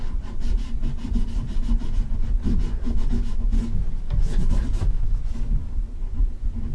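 Cotton rag rubbed back and forth over a finished wooden chair leg in repeated scuffing strokes, buffing excess soft wax filler off the repaired spot.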